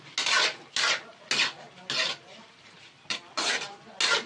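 Metal spatula scraping and clanking against a wide metal pan as a thick pork, string bean and coconut milk stew is stirred. The strokes are irregular, about two a second, with a short pause near the middle.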